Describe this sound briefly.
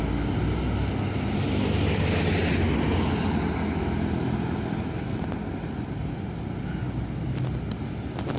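Intercity buses and other traffic passing on the road.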